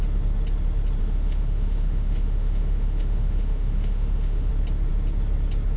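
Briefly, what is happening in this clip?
Heavy diesel engine idling with a steady low rumble.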